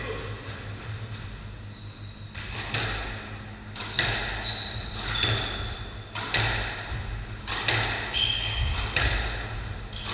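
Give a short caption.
Squash rally.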